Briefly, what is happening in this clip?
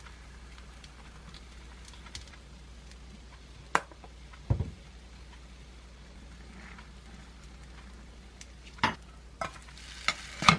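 Egg-soaked bread sizzling as it fries in a small square nonstick egg pan, with a metal spatula scraping and clicking against the pan as the toast is pressed and turned. Further on, a few sharp clicks and knocks of utensils.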